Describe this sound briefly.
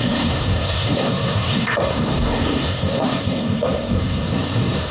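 Diced onion frying in oil and butter in a saucepan, with a steady sizzle.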